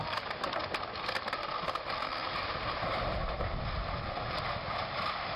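Caterpillar hydraulic excavator demolishing a masonry house: its diesel engine running under load, with many cracks, crunches and knocks of concrete blocks breaking and rubble falling.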